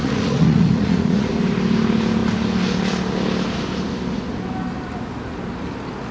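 Armoured vehicle's engine running as it drives, swelling about half a second in and then slowly fading away.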